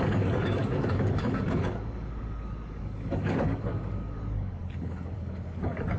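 Caterpillar tracked excavator's diesel engine running. It is louder and busier for the first two seconds, then settles to a steady low rumble, with a short sharp clank about three and a half seconds in.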